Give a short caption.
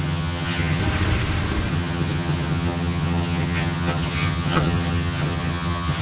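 A steady low hum runs throughout.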